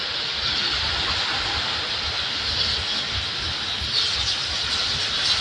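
A steam locomotive approaching in the distance: a steady rushing hiss over an uneven low rumble, slowly growing louder.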